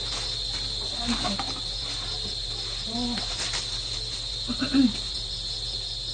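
Crickets trilling steadily at a high pitch. There is soft rustling as a plastic bag and nylon carrier straps are handled, with two brief crinkles.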